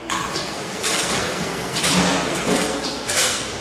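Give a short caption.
Sprout packing machine running, with irregular metallic knocks and clatter from its stainless-steel conveyors and feed trays.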